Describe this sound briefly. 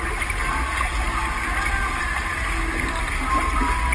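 Wind on the microphone and water running along the hull of a Tripp 37 sailboat under way, a steady rushing with a low rumble. A few dull thumps come through it.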